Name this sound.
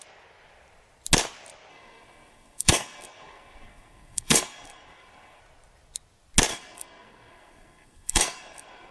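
revolver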